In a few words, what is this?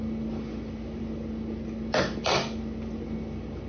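hum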